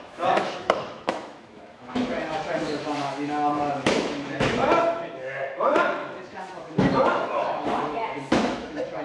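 Gloved punches landing on focus mitts: sharp slaps at an irregular pace, about one every second or two. Voices chatter throughout.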